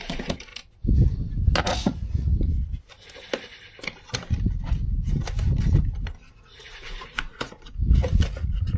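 Plastic housing of a Bosch Unlimited HighPower vacuum brush head being handled and turned over during disassembly: scattered sharp plastic clicks and rubbing, with several low bumps as it is moved about on the wooden table.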